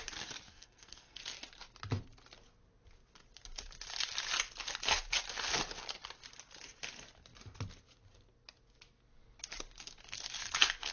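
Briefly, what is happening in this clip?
Foil wrappers of Panini Contenders basketball card packs crinkling and tearing as the packs are ripped open by hand.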